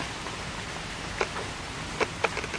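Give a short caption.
Irregular light knocks and clicks over a faint steady hiss.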